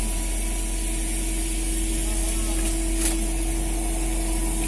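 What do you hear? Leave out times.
Fishing boat's engine running steadily with a deep hum.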